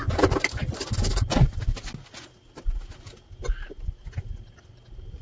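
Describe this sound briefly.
Carburetor being worked off a Briggs & Stratton lawn-tractor engine by hand: scattered small metal clicks and scrapes, a quieter spell.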